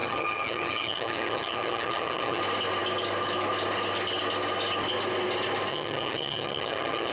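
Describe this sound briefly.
Milling machine taking a cut with a carbide end mill in metal: a steady, loud run of spindle, belt drive and cutting noise with a squeaking whine, which the machinist puts down to the main motor's belts in the base being worn or out of line with the pulleys.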